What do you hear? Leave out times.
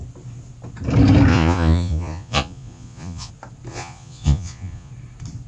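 Rummaging and handling noises.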